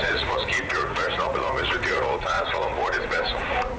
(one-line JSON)
{"title": "Upper Bay - Safety Announcement, Staten Island Ferry", "date": "2018-06-03 10:33:00", "description": "Staten Island Ferry safety announcement.", "latitude": "40.70", "longitude": "-74.02", "timezone": "America/New_York"}